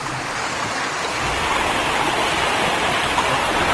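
Small creek water running: a steady rushing and babbling of flowing water that gets a little louder about one and a half seconds in.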